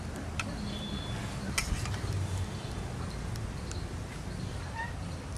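A few light clicks of a metal spatula against the kadai and bowl as potato curry is served, over a steady low rumble. Faint short bird chirps come near the end.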